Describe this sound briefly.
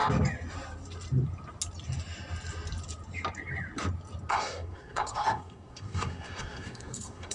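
Eating rice and vegetable curry by hand: irregular rustles and small knocks as fingers mix and scoop food on a plate, with bangles clinking together on the moving wrist. The sounds come in uneven bursts.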